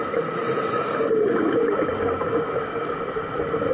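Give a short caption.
Scuba diver breathing through a regulator underwater: a few hissing inhalations and gurgling bursts of exhaled bubbles, with a faint steady tone underneath.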